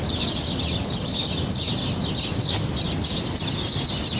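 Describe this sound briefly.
Many small birds chirping rapidly and continuously, over a low, steady background rumble.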